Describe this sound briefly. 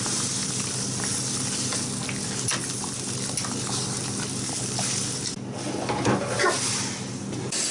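A large pot of water bubbling at the boil on a gas burner over a steady low hum.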